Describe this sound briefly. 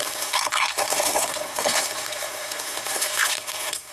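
Footsteps crunching and rustling through dry fallen leaves, in uneven bursts of steps, with a few sharp clicks.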